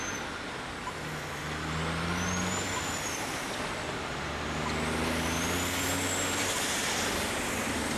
Corner of Alexandra Parade and Nicholson St - Part 4 of peculiar places exhibition by Urban Initiatives; landscape architects and urban design consultants
urban initiatives, landscape architecture, peculiar places